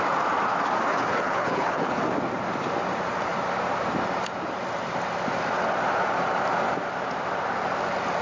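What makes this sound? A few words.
dog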